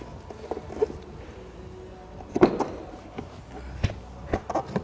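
Scattered sharp clicks and knocks over a steady low hum, the strongest about two and a half seconds in and several more close together near the end.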